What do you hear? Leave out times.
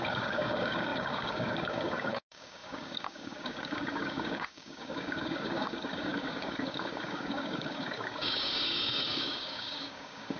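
Scuba regulator breathing heard underwater.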